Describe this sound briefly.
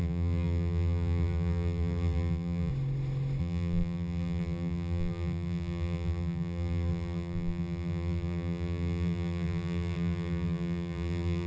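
Speedboat engine running steadily at speed, a constant low drone that holds the same pitch throughout.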